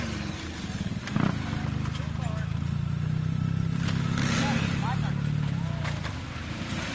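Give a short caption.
Sport quad ATV engine revving and running hard on a dirt track, its pitch rising and falling with each throttle burst and gear change.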